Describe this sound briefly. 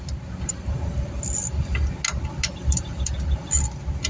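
Hand tools clinking and clicking as they are handled, in many short metallic ticks, over a steady low rumble.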